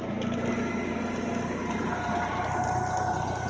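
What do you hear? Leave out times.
Side-by-side ATV engine running under way, with a steady hum and road and wind noise.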